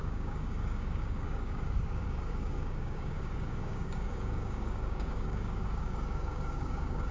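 Small narrow-gauge diesel locomotive's engine running steadily as it pulls its train slowly away, a low even rumble.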